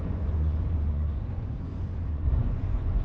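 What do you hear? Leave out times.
Wind rumbling on the microphone of a moving bicycle, over the noise of bicycle tyres rolling on paved lanes.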